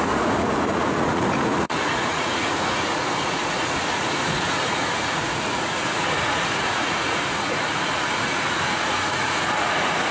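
Steady hiss of steam from standing steam tank locomotives, with a brief break about one and a half seconds in.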